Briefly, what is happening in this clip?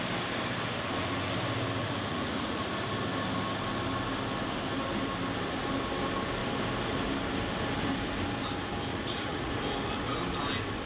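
Two Freightliner Class 66 diesel locomotives.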